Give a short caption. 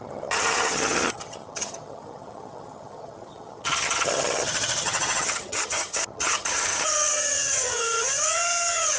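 A power tool run in several short spells.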